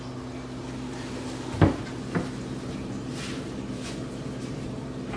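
Two light knocks, the first about two seconds in and a lighter one half a second later, over a steady low hum.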